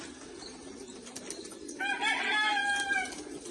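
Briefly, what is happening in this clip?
A flock of pigeons cooing steadily and continuously.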